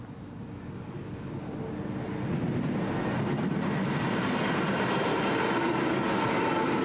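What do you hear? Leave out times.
A short horn blast from a diesel freight train's GE locomotives.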